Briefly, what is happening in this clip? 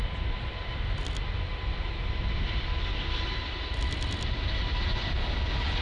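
Emirates Airbus A380-842's four Rolls-Royce Trent 900 turbofans at takeoff thrust as the jet rolls down the runway and lifts off. A deep steady rumble carries a high engine whine that slides slightly lower as the aircraft passes.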